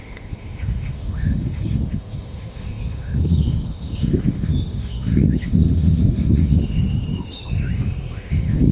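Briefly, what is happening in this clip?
Birds chirping and trilling.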